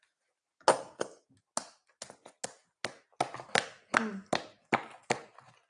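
A palm smacking the base of an upside-down squeeze bottle of sauce, a run of sharp smacks about three a second, to shake the sauce down to the nozzle. The smacks start about half a second in.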